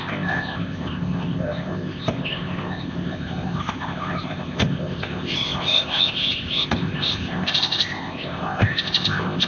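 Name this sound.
hoe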